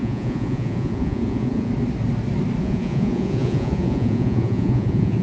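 A low, steady rumble that grows slightly louder over the few seconds.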